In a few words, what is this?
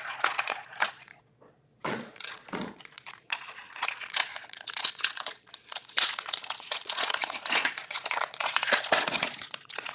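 shrink wrap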